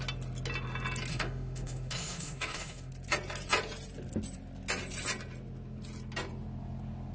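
Steel lifting chain clinking and rattling as it is handled and wrapped around a steel frame rail, in irregular clusters of link clinks. A steady low hum runs underneath.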